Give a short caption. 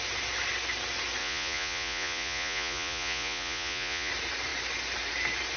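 Pot of water boiling on a stovetop: a steady hiss.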